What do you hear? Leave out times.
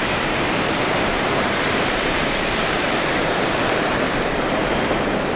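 Boeing E-3 Sentry's four TF33 turbofan jet engines on a low flyby.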